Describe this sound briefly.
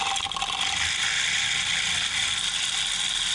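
Plastic Lego bricks and parts clicking as they are fitted together.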